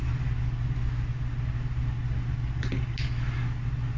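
Sharp clicks of a computer keyboard and mouse: one right at the start as the typed command is entered, and two more close together about three seconds in. A steady low hum runs underneath.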